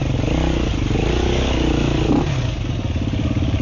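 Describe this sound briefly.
KTM 350 dirt bike's single-cylinder four-stroke engine being ridden through deep mud ruts, its revs rising and falling constantly as the throttle is worked.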